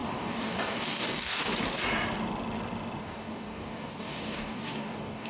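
Thin Bible pages being leafed through and turned, a crackly paper rustle for about a second near the start, then faint room tone.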